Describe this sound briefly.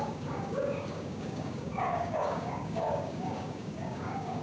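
Dogs barking in a shelter kennel block.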